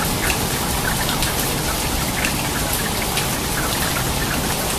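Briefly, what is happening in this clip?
Steady rain falling onto water: a dense, even patter of many drops splashing.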